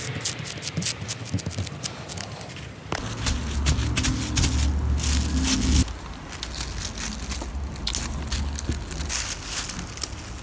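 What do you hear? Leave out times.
Plastic film and prepreg backing being peeled, smoothed and handled: irregular crinkling and tearing noises with scattered sharp clicks.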